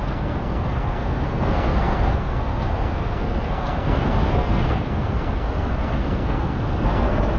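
Truck driving on the road, a loud steady rumble of road and engine noise with wind buffeting the microphone.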